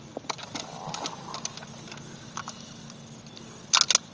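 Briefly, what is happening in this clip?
Handling sounds from an SKS rifle's action in a bullpup stock: faint clicks and rattles.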